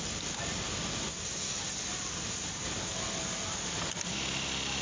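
Steady din of a garment factory's sewing floor, many industrial sewing machines running together. Near the end a closer steady hum sets in as a Juki single-needle lockstitch machine starts sewing.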